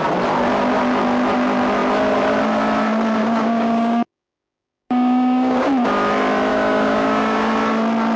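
Four-cylinder 1.4 Zetec engine of a Ford Fiesta race car heard from inside the cockpit, revs climbing steadily down a straight, with a drop in pitch near the end. The sound cuts out completely for about a second midway.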